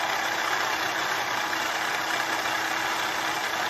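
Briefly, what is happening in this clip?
Small Oster food processor running steadily under hand pressure, blending apple and banana into a purée, with an even hum.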